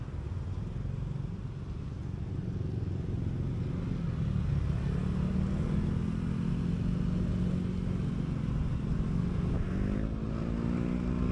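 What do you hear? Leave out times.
Motor scooter riding in city traffic, with a steady low rumble of engine and road noise.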